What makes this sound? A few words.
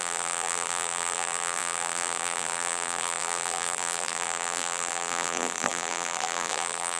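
background noise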